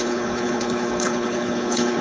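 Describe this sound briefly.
Steady electrical hum made of several even tones, with a few short, sharp mouth clicks from chewing boiled egg.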